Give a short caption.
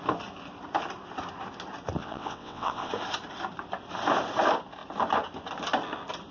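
A cardboard toy box with a clear plastic window being handled and closed up: irregular crinkling and rustling of plastic and card with scattered clicks.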